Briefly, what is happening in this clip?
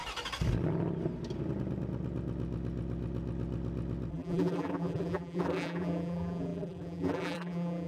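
2021 Ford Mustang GT's 5.0-litre V8, freshly started, idling through its quad-tip active exhaust and revved in about nine short blips, each falling back to a steady idle.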